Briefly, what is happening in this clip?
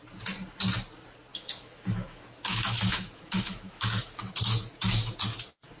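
Typing on a computer keyboard.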